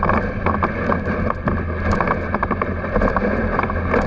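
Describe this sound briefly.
Dogsled running along a snowy trail: a steady rushing of the runners over snow with a low rumble and a constant rattle of small knocks from the sled.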